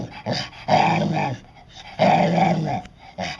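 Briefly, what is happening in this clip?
Bull terrier 'talking'.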